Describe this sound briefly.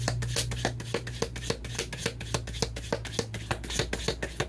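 A deck of reading cards being shuffled by hand.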